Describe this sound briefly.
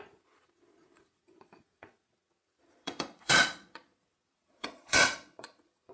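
Hammer blows on the steel yoke of a front axle shaft, knocking out a Spicer U-joint.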